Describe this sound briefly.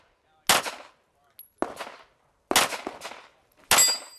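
Pistol shots fired one at a time during a USPSA practical-shooting stage.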